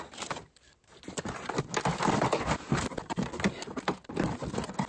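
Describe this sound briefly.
2008 Chevy Equinox's plastic rear wheel-well liner being flexed and pulled away from the body, with its caked dirt scraping loose: a run of crackling scrapes and sharp clicks.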